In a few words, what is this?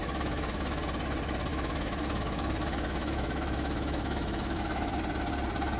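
diesel engine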